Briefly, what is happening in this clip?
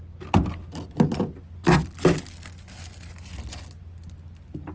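Disposable plastic takeout containers, lids and a napkin being handled and stacked on a table.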